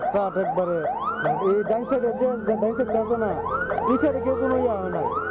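Emergency vehicle siren sounding in quick rising whoops, about three a second.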